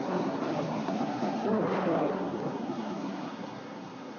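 Bellagio fountain water jets shooting up and the spray crashing back: a loud rush of water that swells about two seconds in and then fades.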